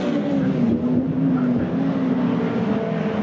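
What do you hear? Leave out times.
Several race car engines running on the circuit at once.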